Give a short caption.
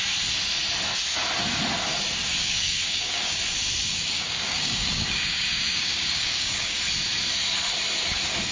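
Compressed air hissing steadily from an air blow gun as it blasts dirt and soapy water away from around the fuel pump lid on top of a fuel tank.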